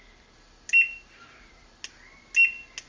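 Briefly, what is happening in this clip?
Automotive relay clicking faintly as a 9-volt battery is touched to its coil again and again. Each time its contacts close, a multimeter's continuity tester gives a short, high beep, about six in all, spaced unevenly. The relay is intermittently failing.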